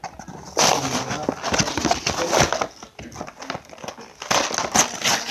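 Toy packaging being opened by hand, crinkling and tearing in irregular bursts: a stretch about a second in, a sharp crackle near the middle, and another run of crinkling near the end.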